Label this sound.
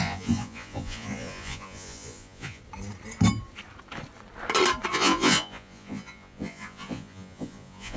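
water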